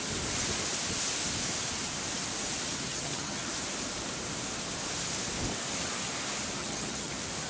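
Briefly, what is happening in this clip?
Strong typhoon wind rushing and buffeting against the microphone, a steady hiss with an irregular low flutter.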